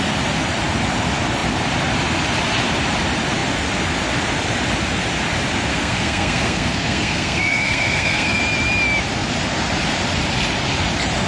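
Ocean surf breaking and washing over a rocky shore: a steady rush of waves.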